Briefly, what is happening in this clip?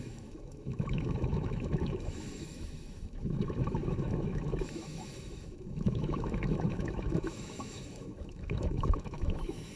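Scuba diver breathing underwater through a regulator.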